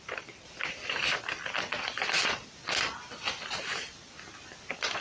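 A sheet of paper rustling and crackling as it is folded in half and creased by hand, in short irregular scrapes, the sharpest about two and a half seconds in.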